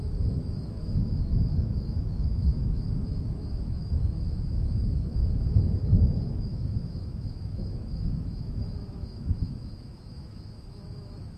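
Crickets trilling steadily in a high, pulsing chorus over a low thunder rumble that swells and then dies away about nine and a half seconds in.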